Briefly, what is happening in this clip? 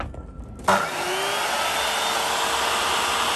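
Guild mitre saw cutting through a marked piece of a mini carpet kicker: a few clicks of handling.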